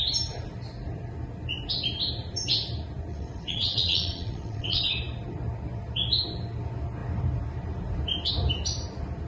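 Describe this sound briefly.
European goldfinch of the large 'major' race singing from its cage.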